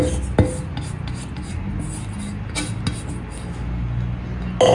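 Kitchen utensils knocking and scraping against a stainless steel mesh sieve while thin flour-and-water batter is poured and scraped through it: two sharp clicks about half a second apart near the start, a few faint ticks, then a brief loud scrape near the end, the loudest sound.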